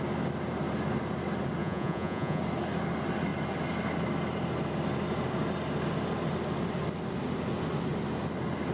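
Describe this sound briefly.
John Deere 9750 STS combine harvester and a tractor towing a chaser bin running side by side while harvesting and unloading on the move: a loud, steady engine and machinery drone.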